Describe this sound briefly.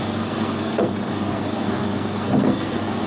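Metal lathe running, with a few light clicks.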